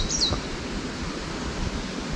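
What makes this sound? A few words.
songbird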